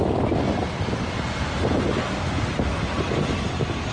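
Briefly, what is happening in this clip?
ATR twin-turboprop airliner flying low overhead on approach: a steady engine and propeller drone, with irregular low buffeting from wind on the microphone.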